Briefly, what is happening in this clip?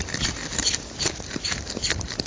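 Snow shovel blade scraping along the pavement as it pushes snow: two short scrapes.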